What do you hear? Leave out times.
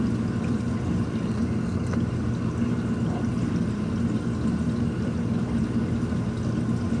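Reef aquarium water circulating: steady trickling and pouring of water over a constant pump hum.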